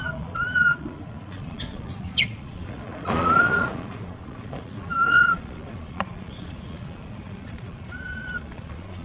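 Baby long-tailed macaque giving short, high-pitched coo calls, five times with irregular gaps. There is a quick falling squeak about two seconds in.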